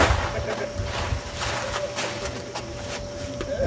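Wind rumbling on the microphone, with short rustling hisses every half second or so and a faint steady hum underneath.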